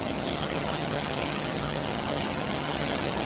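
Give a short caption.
Steady rushing of the Loire in flood, its fast, swollen water running past the bank.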